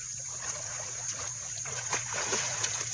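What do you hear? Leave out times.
Water splashing as children swim and kick in a shallow river.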